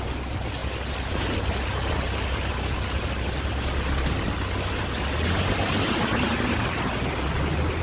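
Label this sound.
rain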